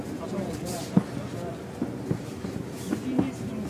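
Fight-arena background during an MMA bout: a low murmur with scattered faint shouts from the crowd or corners, and one sharp knock about a second in, with a few lighter knocks later, typical of strikes or footwork in the cage.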